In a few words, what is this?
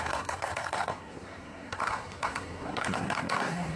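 clicks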